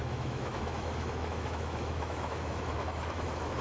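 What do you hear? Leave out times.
Freight train of container wagons rolling steadily past on the rails.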